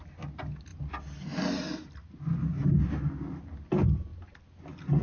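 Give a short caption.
A man's wordless low vocal sounds and a long breathy exhale as he leans back in an office chair, with a few thumps and knocks from the chair as he shifts.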